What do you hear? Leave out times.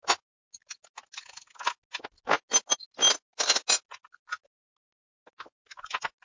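Scattered sharp metallic clicks and clinks of steel hardware and hand tools being handled.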